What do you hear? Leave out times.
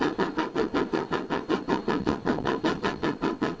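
Steam locomotive hauling a passenger train, its exhaust chuffing in a quick, even rhythm as it works along the line.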